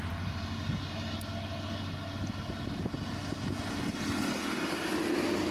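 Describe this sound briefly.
Claas Jaguar self-propelled forage harvester running under load while chopping grass silage: a steady, deep engine drone with a stack of higher humming tones from the machine.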